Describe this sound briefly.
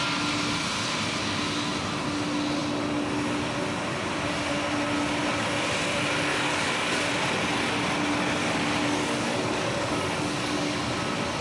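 Airbus A320neo's Pratt & Whitney PW1100G geared turbofan engines running at low taxi power: a steady rush of jet noise with several steady humming tones.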